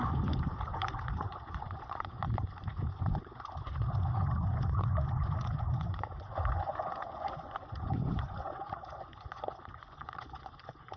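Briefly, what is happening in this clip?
Underwater sound of water moving around a snorkeler's camera: muffled gurgling and sloshing, with low rushing surges that come and go and many faint clicks throughout.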